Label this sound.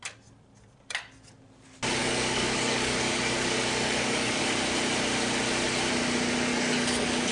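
cordless drill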